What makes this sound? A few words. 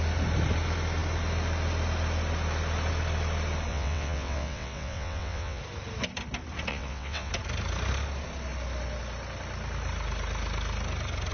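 tractor engine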